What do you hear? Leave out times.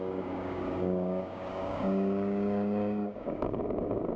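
The twin-turbo inline-six of a manual BMW G80 M3, fitted with a non-resonated single midpipe, pulling hard on track. Its pitch rises and falls repeatedly through acceleration, lift-offs and gear changes.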